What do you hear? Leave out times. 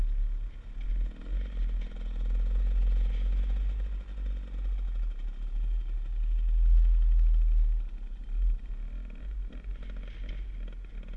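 Beta Xtrainer 300 two-stroke enduro motorcycle running as it is ridden over snow, heard from the rider's helmet under a heavy low rumble.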